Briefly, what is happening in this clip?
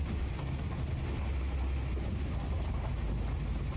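Hino 500 truck's diesel engine running steadily under way, heard from inside the cab as a loud, constant low drone, with an even rush of heavy rain and wet-road noise over it.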